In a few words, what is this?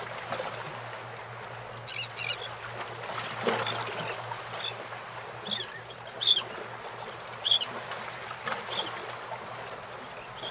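chirps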